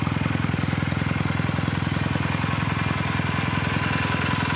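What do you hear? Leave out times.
Kawasaki W800's 773 cc air-cooled parallel-twin engine idling steadily.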